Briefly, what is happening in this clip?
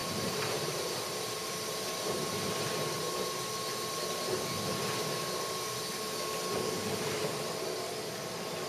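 Johannisberg 104 cylinder die-cutting press running and feeding sheets.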